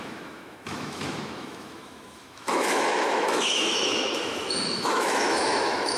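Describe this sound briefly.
Squash ball knocks on the court.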